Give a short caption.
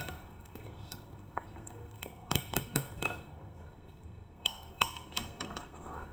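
A metal spoon or fork clinking against bowls while noodles are picked out.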